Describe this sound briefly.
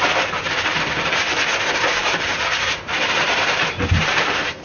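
Scouring sponge scrubbing a limescale-crusted chrome shower mixer tap and its pipes in a continuous rubbing scrub.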